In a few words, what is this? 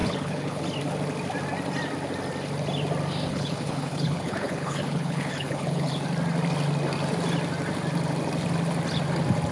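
engine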